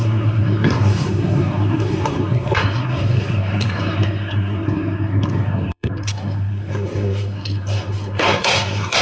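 Wooden spatula scraping a thick cooked coconut barfi mixture out of a steel karahi and onto a ceramic plate, with faint scrapes and clicks. Near the end come three sharp knocks of the spatula against the plate.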